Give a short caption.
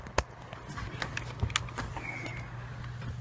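A few faint, scattered clicks and taps over a low steady hum.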